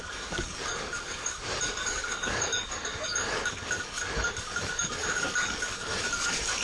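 Hunting hounds worrying a downed wild boar in dry leaves: scuffling, tugging and rustling of leaves, over a steady high bell-like ringing.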